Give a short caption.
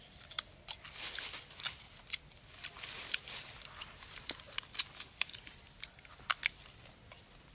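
Grilled meat being torn apart and chewed.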